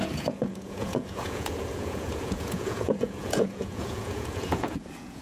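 Diced potatoes frying in a pan on a stove, under a string of sharp clinks and knocks as lids are lifted and set on the pan, several of them ringing briefly.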